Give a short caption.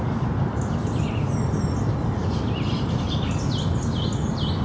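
Songbirds singing in the evening: many short chirps and whistled phrases, some gliding in pitch, over a steady rushing background noise.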